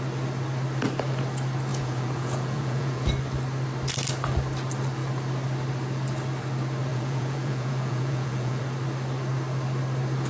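A steady low hum, with a sharp click about a second in, a thump a couple of seconds later and a brief rustle soon after.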